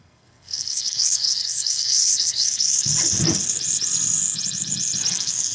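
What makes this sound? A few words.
water leak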